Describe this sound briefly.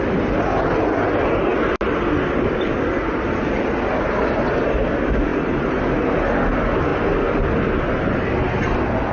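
Road traffic on a city street: cars and taxis passing one after another, each swelling and fading over a steady low rumble.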